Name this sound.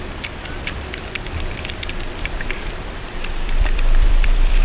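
wind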